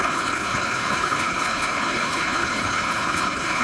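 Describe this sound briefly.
A pot bubbling at the boil over a gas camping stove, with the burner's steady hiss.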